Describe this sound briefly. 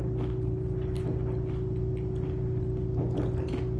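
A person chewing and crunching chips and a sandwich, with scattered crisp crunches over a steady background hum.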